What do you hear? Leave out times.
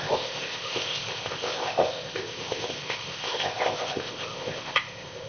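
Sliced onions and paste sizzling in hot oil in a metal pot, stirred with a metal slotted spoon that scrapes and clinks against the pot.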